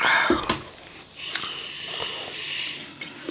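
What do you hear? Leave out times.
Close-miked mouth noises of drinking and eating: swallows, wet lip smacks and small clicks.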